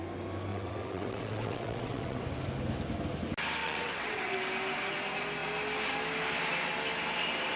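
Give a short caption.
Tracked AAV7 amphibious assault vehicles running, with a diesel engine rumble and a steady mechanical whine.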